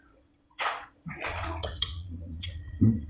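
A metal spoon clinking and scraping against a plate of rice and vegetable soup, about half a dozen short strokes. A low steady hum comes in about a second in.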